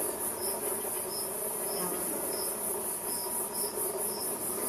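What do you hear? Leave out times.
Wild insects calling.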